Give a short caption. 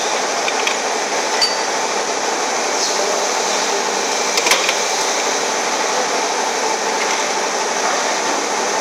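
Metal bar striking metal shoe moulds.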